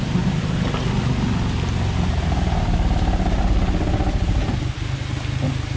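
Maruti Suzuki Omni van's small three-cylinder petrol engine pulling under load as the van climbs a rocky dirt track, getting louder about two and a half to three and a half seconds in and easing off near the end.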